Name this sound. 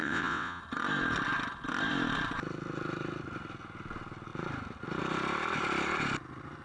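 motorcycle engine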